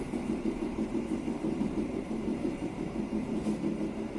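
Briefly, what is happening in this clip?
KA Wijayakusuma passenger train running at speed on straight track, heard from the rear of the last carriage: a steady rumble of wheels on rails, with faint scattered clicks.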